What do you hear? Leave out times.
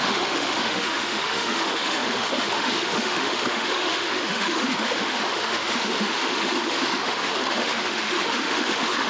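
A small, muddy river's current rushing and babbling past fallen logs at the bank, a steady sound of flowing water.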